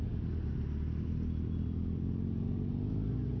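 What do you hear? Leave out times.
Sport motorcycle engine heard from the rider's seat under way.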